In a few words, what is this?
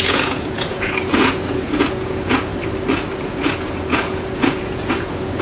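chewing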